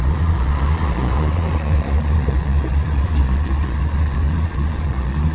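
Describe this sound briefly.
Freight train moving slowly past, a steady low rumble.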